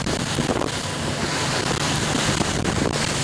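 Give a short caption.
K-13 motorboat running fast, heard from its wheelhouse: a steady low engine drone under the rush of water and spray along the hull, with wind noise on the microphone.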